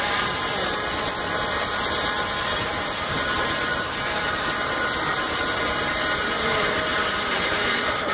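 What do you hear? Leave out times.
Steam-powered circular sawmill running.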